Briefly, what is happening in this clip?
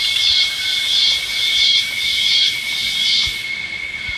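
Rainforest insects calling at dusk.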